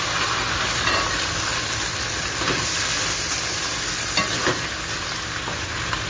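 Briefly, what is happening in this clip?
Fish pieces and ginger sizzling in seasoning sauce in a hot stone-coated wok while being stir-fried with a spatula. There is a steady hiss.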